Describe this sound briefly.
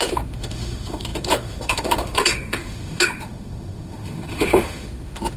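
Wrench clicking in short runs of quick strokes as the rear wheel hub's mounting bolts are backed out from behind the hub, with metal clinks in between.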